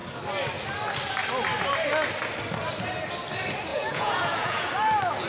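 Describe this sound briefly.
A basketball bouncing on a hardwood court in a large gym, struck again and again, with indistinct shouts and chatter from players and spectators throughout.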